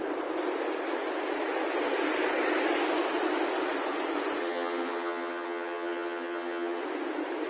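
Steady hiss of road traffic passing on a multi-lane city road, swelling slightly about two and a half seconds in.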